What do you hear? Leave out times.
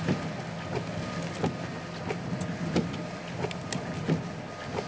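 Rain and wind noise on a vehicle in a thunderstorm.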